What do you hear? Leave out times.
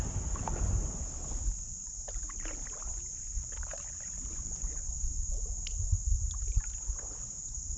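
Kayak paddling: irregular paddle strokes splashing and dripping close by, with wind rumble on the microphone and a steady high-pitched drone throughout.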